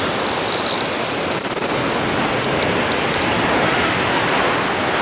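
Sea surf washing steadily against the shore, with some wind. About one and a half seconds in there is a brief, quick run of small clicks.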